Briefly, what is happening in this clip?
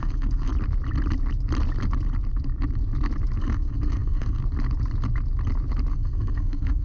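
Chevy Colorado ZR2 pickup driving on a gravel road, heard from inside the cab: a loud, steady low rumble of tyres and road noise, with a constant patter of small clicks from the gravel.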